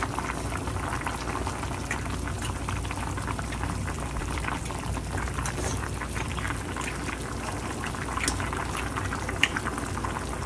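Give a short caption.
Macaroni and sausages boiling hard in water in a pan on a gas stove: a steady bubbling, dense with fine popping and crackling.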